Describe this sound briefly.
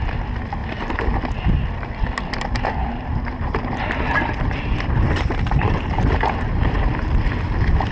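Trek EX 9 29 full-suspension mountain bike ridden over a dirt trail: tyre noise on dirt and a steady run of clicks and rattles from the bike over bumps, under wind rumbling on the microphone.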